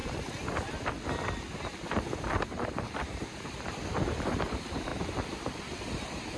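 Strong wind buffeting the microphone in irregular gusts, over rough surf breaking and washing against a rock jetty.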